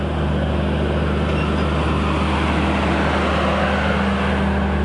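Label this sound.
generator car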